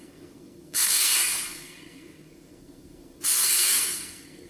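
Compressed-air blow gun hissing in two short blasts, each cut in sharply and tailing off, as air is fed into the forward clutch apply passage of a 700R4 transmission case during a case air check to confirm the clutch applies.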